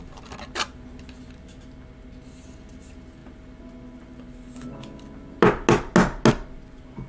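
Four quick, sharp taps, about a third of a second apart, from a hand knocking cards or a pack against the tabletop, with a faint single click about half a second in.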